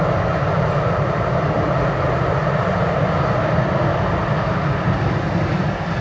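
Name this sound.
steam train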